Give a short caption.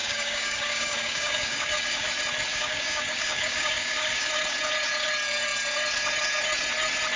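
Electric meat grinder switched on and running with a steady motor whine.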